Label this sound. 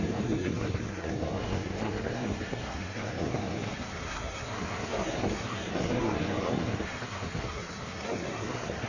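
surf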